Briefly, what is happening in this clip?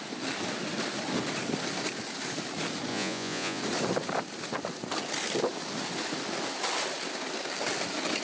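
Plastic sled sliding over snow while pulled along, a steady rushing, scraping hiss mixed with wind on the microphone.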